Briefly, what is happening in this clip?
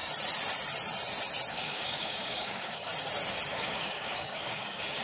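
Gas torch flame hissing steadily as it heats the cramped cast iron body of a Record 010 rebate plane to set out a bend.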